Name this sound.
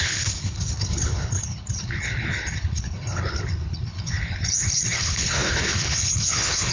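bird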